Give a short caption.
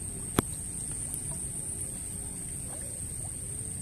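Water sloshing and trickling around a person wading in a shallow channel and working a sunken cast net with his hands, ending with the net being lifted out of the water.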